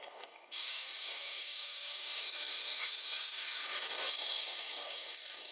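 Small internal-combustion engine of an RC model airplane running at high revs with a steady high-pitched buzz. It cuts in suddenly about half a second in, is loudest about two and a half to three and a half seconds in, then fades as the plane moves away.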